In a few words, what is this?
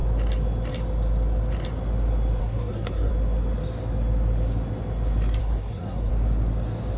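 diesel locomotive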